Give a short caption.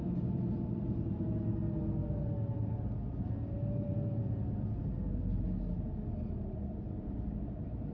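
Mercedes-Benz O530 Citaro city bus running under way, its engine and drivetrain heard from the passenger cabin.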